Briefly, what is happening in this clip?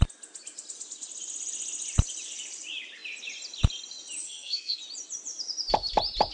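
Birds chirping and twittering.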